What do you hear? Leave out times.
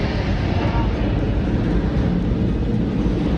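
Recorded sound of a Saturn V rocket launch played back through the exhibit's speakers during the Apollo 8 launch re-enactment: a loud, steady, deep rumble that does not let up.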